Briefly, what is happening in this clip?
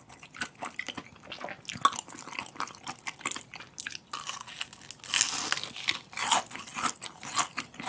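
Crispy breaded fried jumbo shrimp being bitten and chewed.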